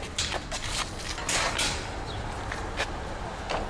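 Walk-behind lawn mower pushed up a steel mesh ramp onto a hitch-mounted steel cargo basket: scattered clanks and rattles of its wheels on the metal, loudest about one and a half seconds in, over a steady low rumble.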